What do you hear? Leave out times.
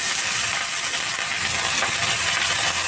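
Washed amaranth leaves sizzling in hot oil in a kadai as they are stirred in with a spatula, the water still clinging to the leaves making the oil hiss steadily.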